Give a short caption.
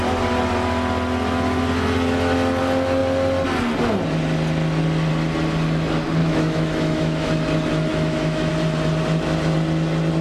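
Holden HQ race car's six-cylinder engine heard from inside the car, running hard at racing speed.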